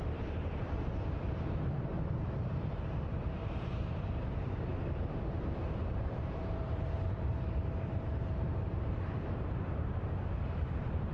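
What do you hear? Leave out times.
Jet engines of an Airbus A380 airliner running as it rolls down the runway after landing: a steady, deep noise with a few faint, steady whining tones over it.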